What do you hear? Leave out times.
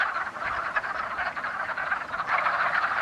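A dense breeding chorus of many male wood frogs calling at once from a vernal pool.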